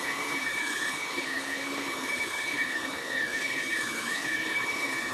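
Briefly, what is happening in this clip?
Hart 20V brushless cordless stick vacuum running steadily while pushed over carpet: a high motor whine that wobbles slightly in pitch over a rush of airflow.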